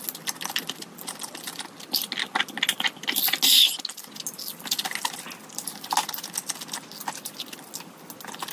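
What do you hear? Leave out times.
Close-miked eating sounds: chewing on chicken, with many small sharp clicks from the mouth.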